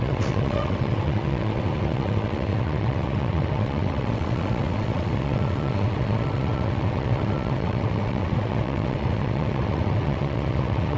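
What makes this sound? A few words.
bus engine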